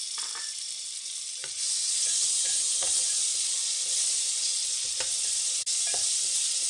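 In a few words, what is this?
frying food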